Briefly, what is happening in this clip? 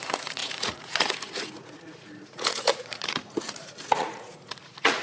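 Clear plastic wrap and tape crinkling and tearing as they are pulled off a sealed cardboard trading-card box, with a few sharp knocks as the box is opened and handled.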